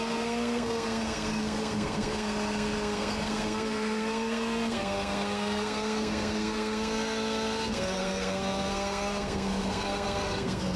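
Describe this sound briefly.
Onboard sound of a Carbir DS3 Formula Continental's 2-litre Ford Zetec four-cylinder engine at racing speed.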